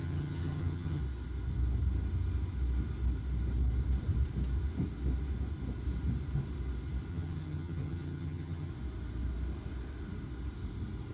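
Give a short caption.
Running noise inside a Belgian Railways I10 passenger coach under way: a steady low rumble of the wheels on the track.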